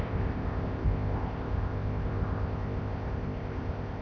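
Steady low mechanical rumble of machinery running, with no distinct knocks or changes.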